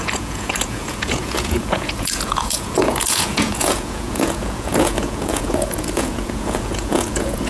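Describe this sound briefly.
Close-miked chewing of a mouthful of Turkish pide, with irregular sharp mouth clicks and smacks.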